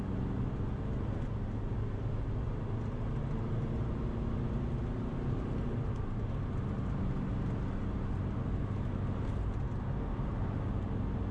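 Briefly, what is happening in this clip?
Mk5 Golf's 2.0 TDI Pumpe-Düse four-cylinder diesel engine driving hard around a lap, its pitch drifting slowly up and down with the throttle.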